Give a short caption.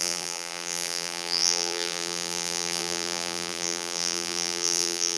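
A bird calling repeatedly over a steady low background hum.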